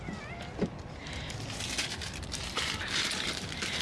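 Fleece jacket fabric rubbing and rustling against the phone's microphone as the phone moves, with scattered light handling clicks. A faint, short wavering squeak comes about half a second in.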